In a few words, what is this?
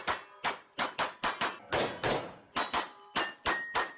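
gunshot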